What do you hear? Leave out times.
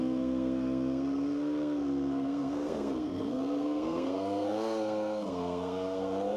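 Beta 300RR single-cylinder two-stroke enduro engine revving under way, its pitch climbing and dropping over and over as the throttle is worked and gears are changed.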